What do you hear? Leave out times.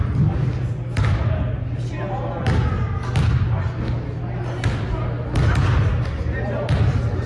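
Basketballs bouncing on a hardwood gym floor.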